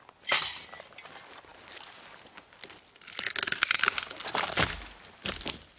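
Dry dead wood cracking and snapping: a sharp crack about half a second in, then a dense crackle of breaking branches and a heavy thud about five seconds in.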